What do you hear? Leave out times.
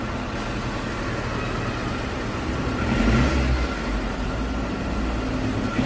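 Suzuki car engine running rough at idle, its level swelling briefly a few times: a misfire traced to a failing ignition coil.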